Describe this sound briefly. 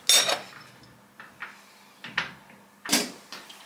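Metal clunks and clicks from tightening a workpiece in a lathe's four-jaw chuck with a chuck key and handling the tooling, with the lathe stopped. About half a dozen separate knocks.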